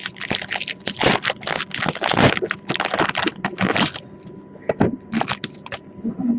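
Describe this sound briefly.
Foil trading-card pack wrapper being torn open and crinkled by hand.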